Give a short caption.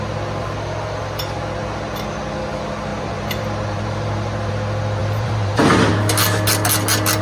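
Hand tools working on hydraulic fittings, over a steady low hum.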